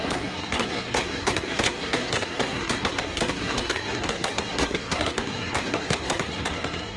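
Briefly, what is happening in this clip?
Fireworks display.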